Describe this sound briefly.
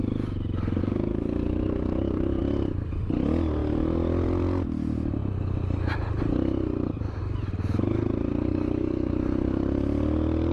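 Honda CRF230F dirt bike's single-cylinder four-stroke engine running under load, its revs dropping briefly several times and climbing again. A few short knocks sound over it.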